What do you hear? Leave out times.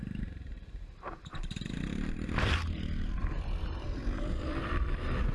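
Paramotor engine and propeller running steadily at low throttle.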